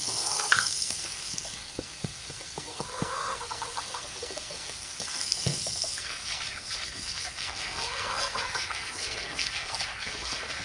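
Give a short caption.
Chickens clucking in short calls again and again, over the steady scratching of a stiff brush scrubbing a wet, soapy rug.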